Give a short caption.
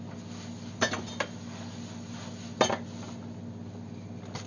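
Plates, bowls and utensils knocking and clinking as they are handled on a kitchen counter.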